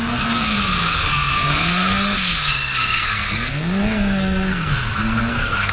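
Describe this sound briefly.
Drift car's engine heard from on board, revving up and dropping again and again through a drift run.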